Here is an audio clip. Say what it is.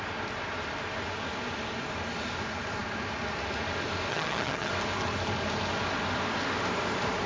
Soundscapes > Urban
High Street Evening Traffic
bus, recording, car, noise, soundscape, city, ambience, crossing, cars, ambient, field-recording, evening, roar, vroom, high, bustle, engine, field, traffic, road, street